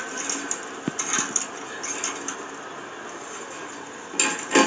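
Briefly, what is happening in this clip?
Plain steel fence wires clinking and rattling against each other and their metal fittings as they are straightened out by hand.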